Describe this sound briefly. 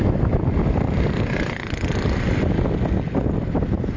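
Low, steady rumble of city street traffic, cars and motorcycles, with wind buffeting the microphone.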